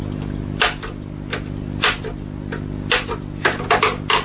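Plastic retaining clips of an Xbox 360 case clicking free as they are pushed in with a thin blunt knife while the case halves are prised apart. Sharp clicks, a few spaced out at first, then several in quick succession near the end.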